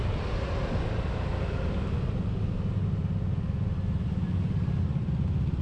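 Motorbike riding in traffic, heard from the rider's seat: a steady mix of engine and road noise that holds even throughout.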